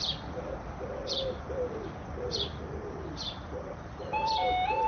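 Birds calling, a pigeon-like cooing and a small bird's short high chirp about once a second; then, about three and a half seconds in, the foot crossing's miniature-warning-light alarm starts up, a loud two-tone warble alternating evenly between two pitches, signalling that the lights have changed to red for an approaching train.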